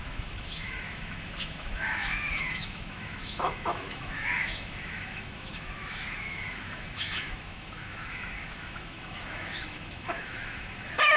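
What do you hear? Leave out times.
Young chickens feeding at a clay bowl, calling softly over and over, with small sharp clicks of their beaks pecking the grain.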